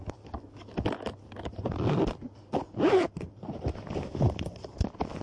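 Close rustling and scraping of cloth and handling noise right at the microphone, with many small irregular clicks. A louder swish comes a little past the middle.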